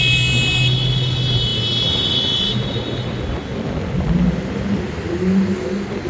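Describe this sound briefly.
Road traffic: car engines running and passing on a city street, with a steady low hum.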